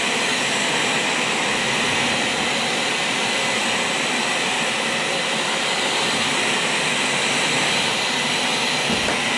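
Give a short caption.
A loud, steady rushing machine noise that holds even throughout.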